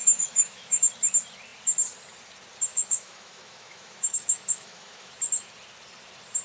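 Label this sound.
insect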